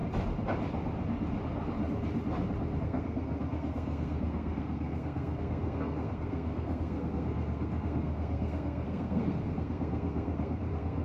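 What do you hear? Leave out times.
Passenger train running steadily along the line, heard from inside the carriage: a continuous low rumble of wheels on rail, with a few sharper clacks now and then.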